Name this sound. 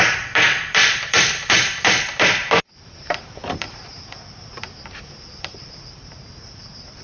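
hammer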